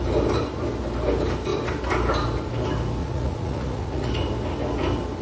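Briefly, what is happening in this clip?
Cage birds moving about a wire cage: irregular small clicks, ticks and rattles of beaks and feet on the metal bars, perches and plastic toys, over a steady low hum.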